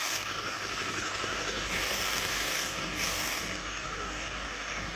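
Belt-driven piston air compressor running with a fast, even chugging, broken by spells of loud hissing air.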